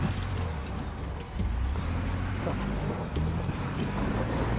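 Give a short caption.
Sixth-generation Ford Bronco's engine running under load at crawling speed as it works over a rocky ledge, the note rising and falling with the throttle.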